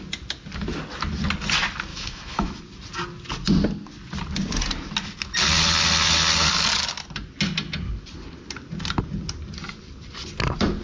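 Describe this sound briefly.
A power tool run in three bursts.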